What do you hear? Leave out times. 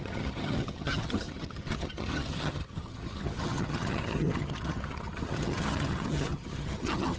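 Irregular rustling, crinkling and zipper-like handling noises of clothing and gear, with the snowmobile's engine not running.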